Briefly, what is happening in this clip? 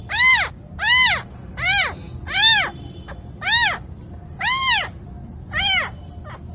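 Young kitten mewing over and over.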